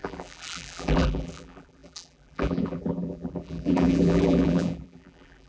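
Cylinder head of a Yamaha YZ450F engine being muscled off its cylinder by hand: a knock about half a second in, then metal parts scraping and sliding against each other.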